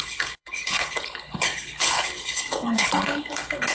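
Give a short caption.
Metal spoon clinking and scraping against a stainless steel mixing bowl in a run of separate knocks, stirring chopped pork with mayonnaise.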